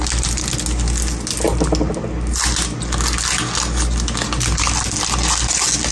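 Foil wrapper of a Pokémon trading card booster pack crinkling and tearing as it is opened by hand, in scattered crackles that get denser after the middle.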